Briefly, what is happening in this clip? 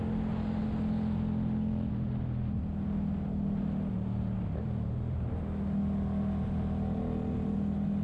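Yamaha motorcycle engine running steadily in sixth gear at highway speed, heard from on board the bike, its note shifting slightly in pitch a few times.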